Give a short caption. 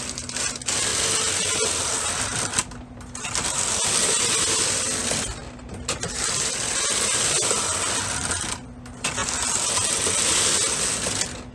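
Carriage of a Brother KH-260 bulky knitting machine pushed back and forth across the metal needle bed, knitting nine rows of Fairisle pattern.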